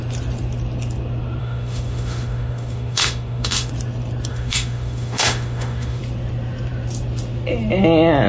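Metal rhinestone costume jewelry clicking as it is handled: four short, sharp clicks in the middle, over a low steady hum. A brief murmured voice near the end.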